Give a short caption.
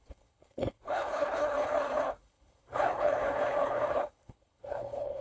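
Excalibur Phantom Force chess computer's under-board motorised carriage running in six separate bursts with short silent gaps.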